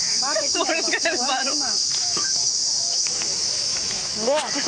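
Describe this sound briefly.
A steady, high-pitched chorus of insects buzzing.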